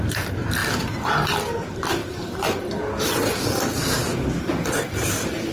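A person chewing close to the microphone: irregular crunches and wet clicks from a mouthful that includes raw red chili.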